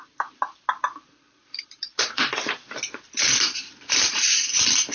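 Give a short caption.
Small tin toy robot being handled: a run of short ringing metallic clicks.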